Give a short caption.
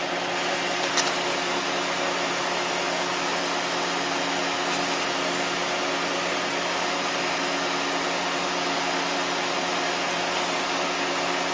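Steady whirring machine hum with several held tones, like a fan or blower.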